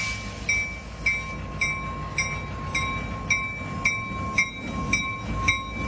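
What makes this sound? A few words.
train bell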